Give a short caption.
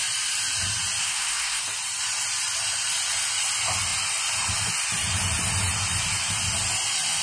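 Aerosol can of food velvet spray (spray velours) hissing in one steady, unbroken spray, coating a frozen mousse cake with a velvet finish.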